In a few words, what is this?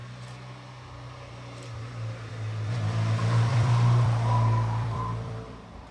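car engine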